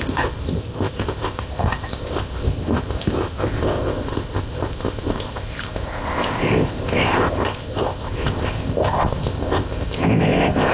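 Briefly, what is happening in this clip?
Close-up mouth sounds of a person eating instant noodles: irregular wet chewing and smacking.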